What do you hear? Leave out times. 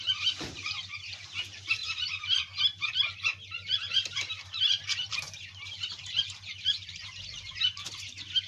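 A flock of chicks peeping: many short, high cheeps overlapping without pause, over a faint steady low hum.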